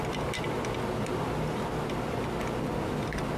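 Scattered small metallic clicks and taps from a diecast toy van being handled as its thin steel baseplate is fitted onto the metal body, the sharpest about half a second in, over a steady low hum.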